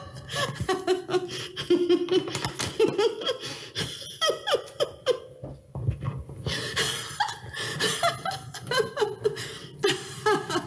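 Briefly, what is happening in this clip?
A woman laughing hard in long runs of quick repeated bursts.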